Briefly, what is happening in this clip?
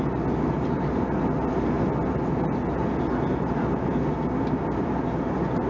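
Steady cabin noise of an Airbus A320-214 at cruise altitude: an even rush of air past the fuselage blended with the hum of its CFM56 turbofan engines, unchanging throughout.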